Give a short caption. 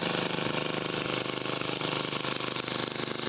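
Noma Gran Prix 5-23 snowblower's Tecumseh 5 hp single-cylinder engine running steadily under load while the auger and impeller throw snow.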